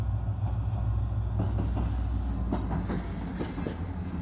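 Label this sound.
train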